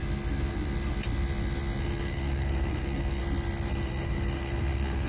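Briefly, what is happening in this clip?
Pickup truck engine idling, heard inside the cab as a steady hum.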